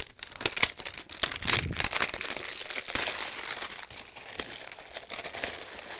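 Plastic shrink-wrap being peeled off a cardboard box and crumpled in the hands: continuous crinkling and crackling of thin plastic, a little louder around one and a half seconds in.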